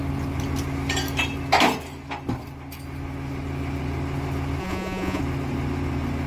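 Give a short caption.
A garbage truck's diesel engine runs at raised revs with a steady hum.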